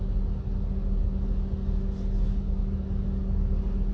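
Steady low rumble with a constant hum, heard from inside a running car's cabin.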